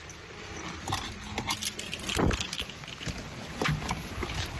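Handling noise from a phone being moved around inside a car: rubbing and light knocks, with one louder thump about two and a half seconds in and a smaller one near four seconds.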